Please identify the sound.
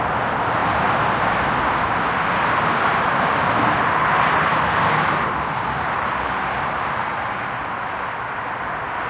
Highway Regular traffic (medium distance)
Regular traffic on Brussels’ Ring, recorded from a bridge on a Sunday afternoon.
120 degrees stereo (Sony PCM D100)